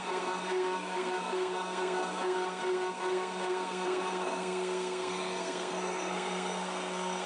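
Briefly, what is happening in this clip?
Router motors of a gunstock duplicating carver running steadily with a hum and whine while their cutters carve English walnut stock blanks.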